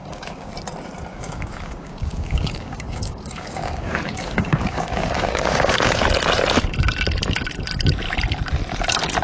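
Hot water poured in a stream from an enamel mug into a pour-over coffee filter, then brewed coffee poured from one metal camp cup into another, splashing and filling.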